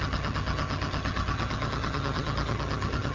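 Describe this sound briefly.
Tomo Vinković TV-731 tractor's diesel engine running steadily with a rapid, even knock.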